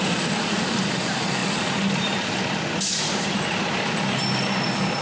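Steady street-traffic noise with a short, sharp hiss of a bus's air brakes about two and a half seconds in.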